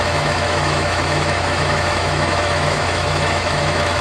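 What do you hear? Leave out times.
Milling machine running with a 1/8-inch four-flute high-speed steel end mill cutting a keyway into a steel Acme-threaded screw.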